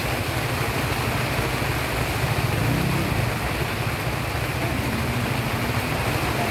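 Heavy rain falling steadily, with a low rumble underneath that swells briefly about two and a half seconds in.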